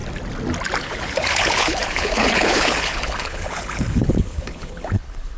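Water splashing and sloshing right at the camera as it rides at the river surface, with a few heavier splashes about four seconds in. Near the end the sound turns dull and muffled as the camera goes under water.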